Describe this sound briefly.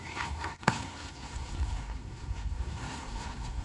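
Young stinging nettles being handled and picked by a gloved hand.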